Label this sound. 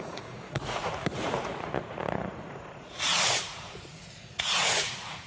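bottle rocket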